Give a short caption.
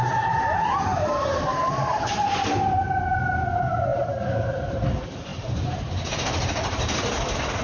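Big Thunder Mountain Railroad roller-coaster mine train rumbling and rattling along its track.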